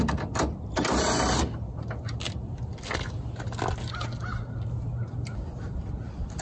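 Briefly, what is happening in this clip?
Short clicks and knocks of a hand tool working the grille bolts and plastic clips on a Toyota Tundra.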